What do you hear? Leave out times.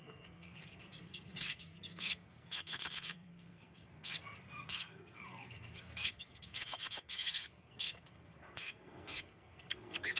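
Male olive-backed sunbird singing: quick bursts of high, thin chirps and rapid trills, one after another with short pauses between them.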